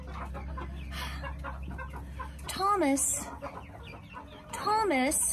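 Chickens clucking and calling as they feed, with two louder calls about two and a half and four and a half seconds in.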